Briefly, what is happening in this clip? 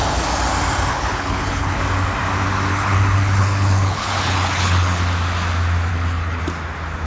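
Road traffic noise, swelling and fading as vehicles pass.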